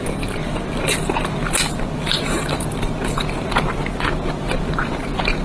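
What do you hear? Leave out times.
Close-miked chewing of braised pork belly.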